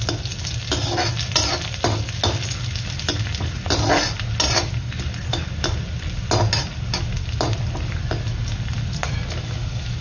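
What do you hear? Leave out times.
A perforated metal skimmer scrapes and taps against a metal kadai as chopped almonds, cashews and raisins are stirred and toasted, with the dry bits rattling in the pan.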